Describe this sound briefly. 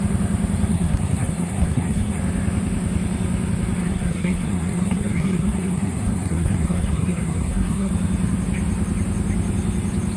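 A small engine running steadily at low revs.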